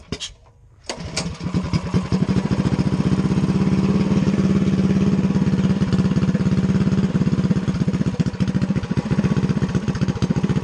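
Stage 3 Predator 212 single-cylinder engine, fitted with a performance cam, being restarted: a few brief knocks, then it catches about half a second in and settles into a steady, evenly pulsing idle.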